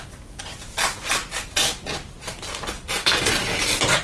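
A freshly sharpened blade slicing into a sheet of paper, a test of the edge. It makes several short papery cutting strokes, about one a second.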